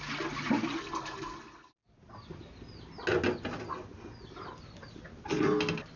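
Water sloshing and running off as raw chicken gizzards are rinsed by hand in a steel basin. After a brief break, a metal cooking pot clanks twice, with a short ringing after each knock, and faint bird chirps in between.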